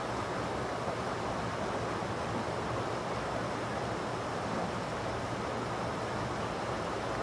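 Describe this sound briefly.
Small, swollen, muddy stream rushing over rocks and rapids, a steady full rushing of water.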